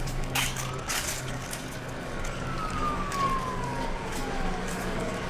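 Police car siren wailing: one slow rise and long fall in pitch, then starting to rise again near the end, over a low steady hum and a few sharp clicks.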